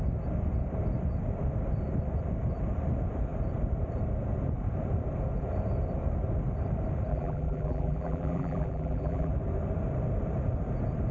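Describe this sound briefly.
A 2019 Honda NC750X motorcycle cruising at a steady speed, heard as a constant rush of wind and road noise over the low hum of the running bike. It stays even, with no gear changes or revs standing out.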